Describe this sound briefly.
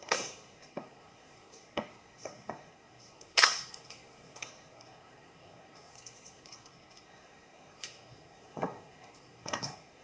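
Scissors snipping a thin cardboard strip and packing tape being handled and cut, heard as scattered sharp snips and clicks with short rasps.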